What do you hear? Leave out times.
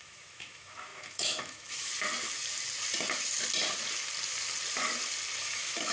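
Onions and ginger-garlic paste frying in oil in an aluminium pressure cooker, stirred with a slotted metal spoon.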